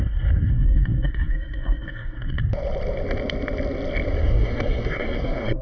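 Underwater sound picked up by a camera in a waterproof housing: a muffled low water rumble with a faint steady whine and scattered clicks. The sound changes abruptly about two and a half seconds in and again about five and a half seconds in.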